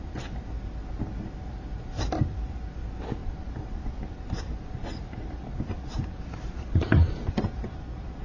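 Scattered light clicks and taps of desoldering work on a circuit board, a rubber desoldering bulb and soldering iron working the solder joints, over a low steady hum. A louder cluster of knocks about six and a half seconds in as the board is handled.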